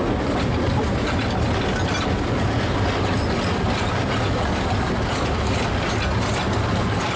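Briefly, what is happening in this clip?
The 1924 Wee Georgie Wood narrow-gauge steam locomotive running on 610 mm track, heard from its footplate. A steady low rumble of the engine and wheels mixes with a constant rattle of clicks.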